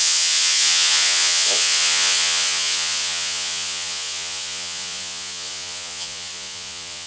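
Hot clothes iron pressed onto a damp rag over dents in wood veneer, the water flashing to steam with a loud, even hiss that slowly fades and cuts off suddenly near the end as the iron is lifted. The steam is swelling the crushed wood fibres to raise the dents before sanding.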